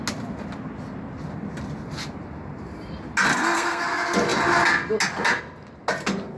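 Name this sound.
electric hoist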